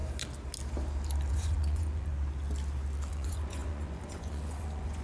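People chewing McDonald's french fries close to the microphone, with a few short clicks scattered through, over a steady low hum.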